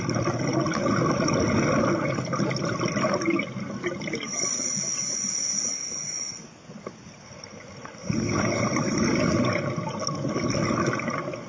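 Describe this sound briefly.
Scuba diver breathing underwater through a regulator, heard through a camera's underwater housing. There are four long bursts of bubbling from the exhaled air, each with a short high hiss, and quieter gaps between the breaths.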